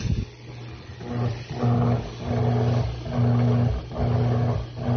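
Laundry Alternative Poseidon washer's agitator running dry in an empty tub, with no water or clothes. After a click of the timer knob near the start, the motor hum comes in about a second in and runs in even back-and-forth strokes, about one every three-quarters of a second.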